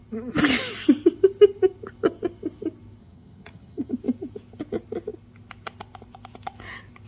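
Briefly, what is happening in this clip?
Three-week-old calico kitten's play noises as it wrestles a hand.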